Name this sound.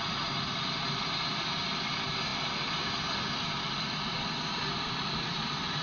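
gas torch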